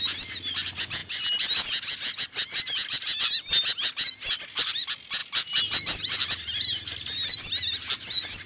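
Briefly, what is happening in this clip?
Bird-lure recording for small birds: a loud, dense chorus of many small birds' high chirps, twitters and squeaky calls.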